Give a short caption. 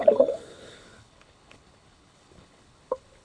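A diver breathing underwater, heard from under the surface: two long bursts of bubbly, gurgling exhalation, with shorter bursts before and after.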